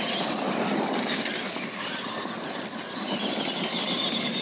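Radio-controlled monster trucks racing over a dirt track: a high motor whine that rises and falls with the throttle over the steady crunch and scrabble of tyres on dirt.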